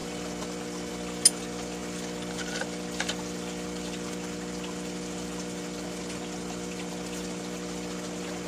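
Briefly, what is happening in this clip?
A steady low hum runs throughout.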